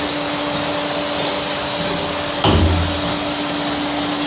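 Montana ski and snowboard grinding machine running with a steady whirring hum. A single sharp knock sounds about two and a half seconds in as the wet skis are handled.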